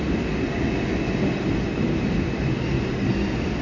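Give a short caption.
New York City subway 2 train pulling into an underground station.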